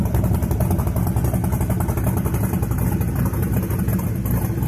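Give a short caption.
500+ hp 357 cubic inch small-block Chevy V8 running through 3-inch Flowmaster Flow FX straight-through mufflers. It idles steadily.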